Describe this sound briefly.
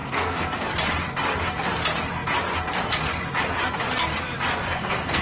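Keystone cable-tool drilling rig running.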